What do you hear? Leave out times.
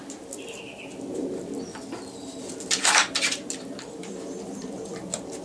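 A dog sniffing and nosing at a wooden sliding puzzle board, with repeated bursts of wooden clicks and knocks as the sliding wooden covers are pushed and clatter onto the paving.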